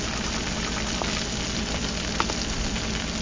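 Freshly baked chicken tetrazzini, just out of a 400-degree oven, sizzling faintly in its glass baking dish: a steady soft hiss with a few small pops.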